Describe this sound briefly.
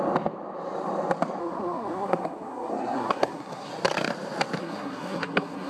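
Hard skate wheels rolling fast over a concrete sidewalk: a steady rumble with frequent sharp clicks.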